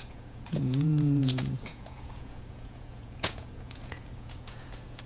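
Small wet clicks and lip smacks from a baby eating with his fingers in his mouth, with one sharper click about three seconds in. A person hums a short "mm" about half a second in.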